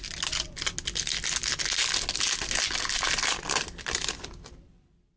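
Foil Pokémon booster pack wrapper being torn open and crinkled by hand: a dense run of crackles and small rips that stops about four and a half seconds in.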